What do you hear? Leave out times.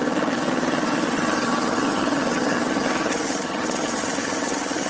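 Miniature Terrier ride-on locomotive running steadily along the track, heard close up from the driver's seat: an even, continuous engine drone.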